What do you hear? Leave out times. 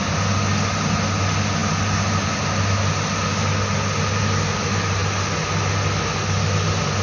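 A steady machine hum: a low drone with a fainter high whine above it, unchanging throughout.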